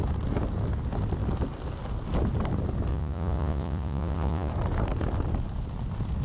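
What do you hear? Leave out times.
Wind rushing over the camera microphone under an open parachute canopy.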